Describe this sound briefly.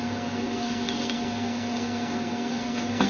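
A steady hum runs throughout.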